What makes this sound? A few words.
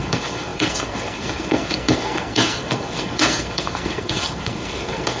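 bread dough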